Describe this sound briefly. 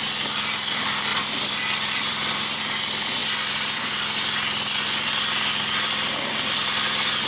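A 3/8-inch wet sandblast nozzle on a pressure washer, spraying a high-pressure jet of water and sand against a painted steel car fender to strip the paint. It makes a loud, steady hiss with a faint low hum of the pressure washer's motor underneath.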